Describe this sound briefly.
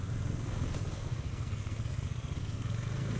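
KTM Duke 390's single-cylinder engine running steadily while the bike is ridden, heard from on the bike, with wind and road noise on the microphone.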